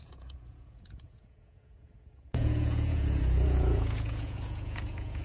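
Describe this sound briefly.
Car tyre rolling slowly over objects on asphalt and crushing them one after another: plastic toys and containers cracking, waffle cones crunching, over the low sound of the car's engine.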